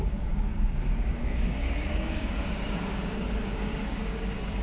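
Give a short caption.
Vehicle and truck engines running inside a ferry's enclosed vehicle deck as vehicles drive down the ramp and onto the deck.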